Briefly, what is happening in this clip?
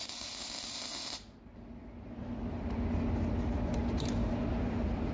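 Metal-core wire welding.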